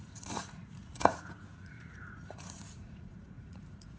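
Kitchen knife chopping green chillies on a wooden cutting board: a few irregular knocks of the blade striking the board, the loudest about a second in, then lighter taps.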